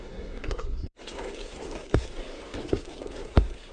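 Mountain bike on the move, with its freehub ratchet ticking and a few sharp knocks from the bike over a steady hiss. The sound cuts out completely for a moment about a second in.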